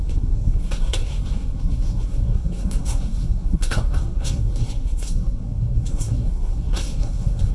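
Construction paper being handled, with scattered soft rustles and clicks. About halfway through, tape is pulled and torn off a desktop tape dispenser.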